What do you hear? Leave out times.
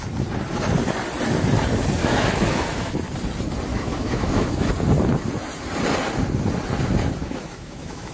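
Wind buffeting the microphone while skiing downhill.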